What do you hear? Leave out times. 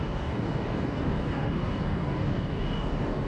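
Steady hum and rumble of a standing Avanti West Coast train in a station hall, with a thin high whine that comes and goes.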